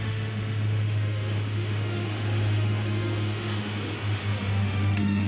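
A motor engine running steadily close by, giving a loud low hum with a hiss over it. The hum wavers slightly near the end.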